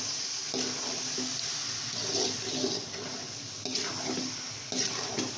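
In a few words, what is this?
frying food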